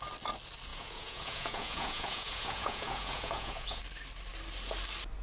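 Chopped capsicum and onions sizzling in hot oil in a metal pot, stirred with a wooden spatula, with a few light taps. The sizzle drops away suddenly near the end.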